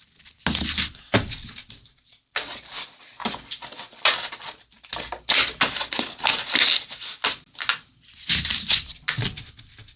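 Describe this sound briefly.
Crinkling and tearing of thin plastic packaging while trading cards are handled.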